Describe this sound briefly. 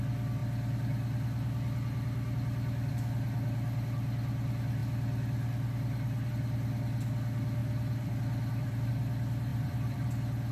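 Detroit Diesel 6-71 two-stroke diesel idling steadily, heard at its exhaust outlet, with the bad number 1 injector cut out so that the exhaust smoke clears.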